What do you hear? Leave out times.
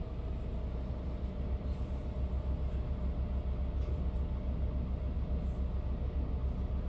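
Cabin noise inside a 2012 New Flyer D40LFR city bus on the move: the Cummins ISL9 diesel engine and Allison transmission running with a steady low rumble and road noise, and a few sharp rattles.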